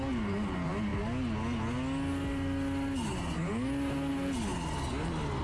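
Turbocharged Lynx snowmobile engine revving as the sled is ridden through deep powder. The pitch climbs and holds high, dips about three and a half seconds in, climbs and holds again, then falls off near the end.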